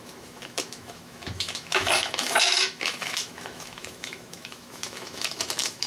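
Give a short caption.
Small zinc-plated steel L brackets clicking and clinking against one another in their plastic bag as they are handled.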